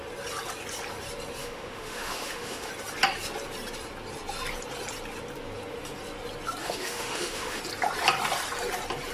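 Wire whisk stirring a thin gram-flour and yogurt batter in an aluminium pot, the liquid swishing steadily, with a sharp clink of the whisk against the pot about a third of the way in and a few lighter clinks near the end. A faint steady hum runs underneath.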